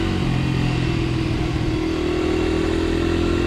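Honda XR80R's small air-cooled single-cylinder four-stroke engine running steadily under way as the dirt bike is ridden over a gravel road.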